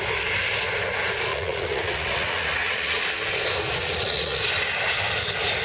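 Military jet aircraft's engines running loud and steady, with a brief dropout right at the start.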